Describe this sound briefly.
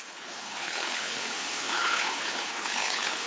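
Street traffic.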